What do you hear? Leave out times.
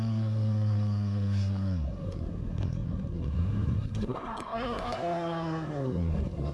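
Sport motorcycle engine heard from the rider's own bike.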